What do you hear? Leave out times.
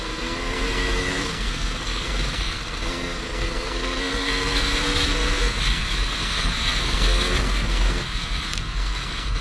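Two-stroke enduro motorcycle at full throttle, the engine pitch climbing through each gear and dropping back at every shift, with heavy wind buffeting on the helmet microphone.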